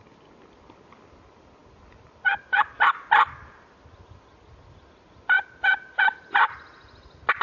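Wild turkey yelping: three loud series of short, evenly spaced notes, four, then four, then two near the end.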